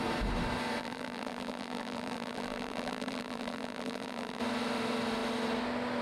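Steady electrical hum of a large sheet-metal press running as its die closes slowly on a steel grille panel to turn over the top edge. A higher part of the hum drops out near the end.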